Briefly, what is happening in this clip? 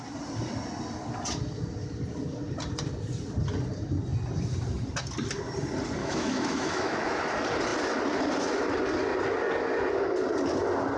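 Passenger train running.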